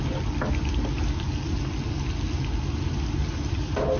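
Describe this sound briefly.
Sliced onion sizzling steadily in hot oil in a nonstick frying pan, stirred with a wooden spatula that now and then knocks against the pan.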